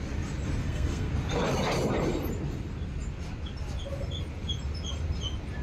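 Train running on the tracks: a steady low rumble with a louder rushing swell about two seconds in. Near the middle, a quick run of short high chirps.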